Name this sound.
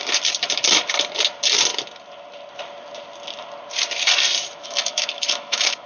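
plastic packet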